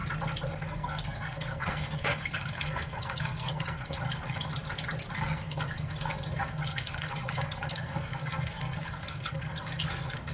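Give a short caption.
Room tone.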